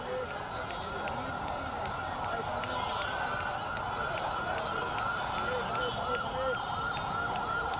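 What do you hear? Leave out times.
An emergency vehicle's siren in a fast yelp.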